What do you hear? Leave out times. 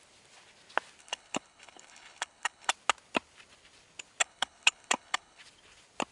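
Hatchet carving a small piece of wood on a stump chopping block.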